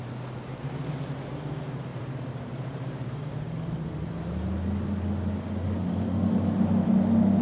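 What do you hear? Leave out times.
Outboard motors of center-console boats running at speed through choppy inlet water, over the wash of waves and wind.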